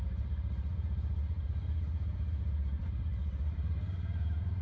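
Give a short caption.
Off-road vehicle's engine running with a steady low rumble.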